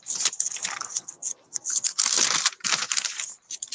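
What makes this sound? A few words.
rustling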